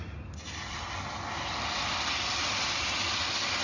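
Salsa verde poured into a hot skillet, sizzling as it hits the pan. The sizzle starts about half a second in and grows steadily louder as more sauce goes in.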